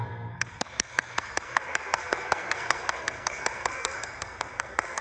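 A children's choir's last sung note dies away, then applause: a crowd clapping, with one close clapper beating a steady clap about five times a second.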